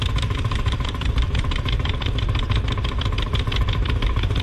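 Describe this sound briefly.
Old two-cylinder John Deere tractor engine pulling a two-furrow plough, running steadily under load with an even, rapid exhaust beat.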